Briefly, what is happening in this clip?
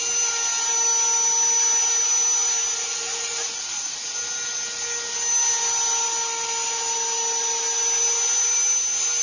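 Router spindle on an MPCNC machine running steadily with a high whine while a 1/4-inch end mill cuts a 10 mm deep pocket in Iroko hardwood.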